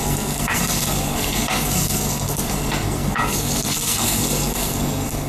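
Fish frying in mustard oil in a frying pan: a steady sizzle, broken by about half a dozen sharp clicks of a utensil against the pan as the fried rohu pieces are lifted out.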